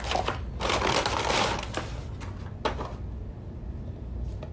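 Brown paper takeout bag crinkling and rustling as it is handled, loudest from about a half to one and a half seconds in, followed by a few lighter rustles and ticks.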